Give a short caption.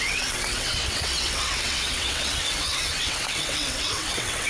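Outdoor ambience: birds chirping.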